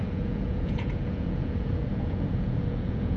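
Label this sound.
room noise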